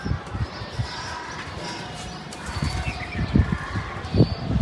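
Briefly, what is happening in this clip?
Teddy pigeons in their loft cooing, with repeated bursts of wing flapping.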